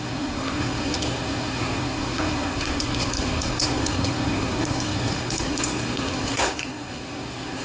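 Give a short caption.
Small metal clicks and taps of tiny screws, tweezers and a screwdriver against the metal chassis of a Rolleiflex Automat TLR as screws are fitted.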